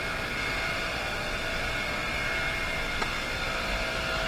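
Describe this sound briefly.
A steady, constant whirring hum.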